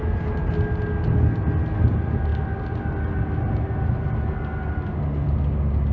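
Dennis Trident double-decker bus's diesel engine running hard under load, a steady drone with a thin whine above it, heard inside the lower-deck cabin. Light rattles and ticks from the bus's fittings come through it.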